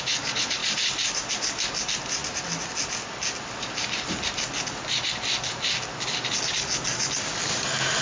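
Flat paintbrush stroking and dabbing across wet, textured watercolour paper: a faint, scratchy brushing made of many quick short strokes, busiest at the start and again a little past the middle.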